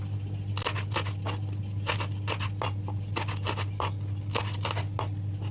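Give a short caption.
Knife slicing chilies on a cutting board.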